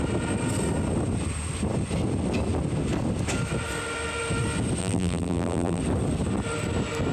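Passenger train running along the track, heard from the open doorway of one of its own coaches: a loud, steady rumble of wheels on rail.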